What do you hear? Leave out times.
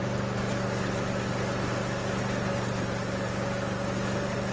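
Cub Cadet RZT zero-turn riding mower's engine running steadily at an even speed while the mower drives across the lawn.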